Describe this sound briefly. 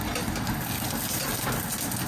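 Bánh xèo batter with pork, shrimp and bean sprouts sizzling in a hot nonstick frying pan. A metal ladle clicks and scrapes against the pan now and then.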